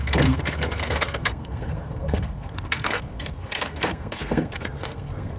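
Irregular metallic clicks and clinks of a long torque wrench ratcheting on the head stud nuts of a 7.3 IDI diesel's cylinder head as they are torqued down in sequence, with the socket clinking onto each nut.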